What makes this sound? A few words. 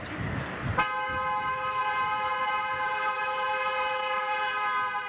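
car horn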